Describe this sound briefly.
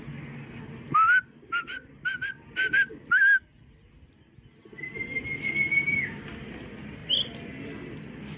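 A series of high, pure whistled notes.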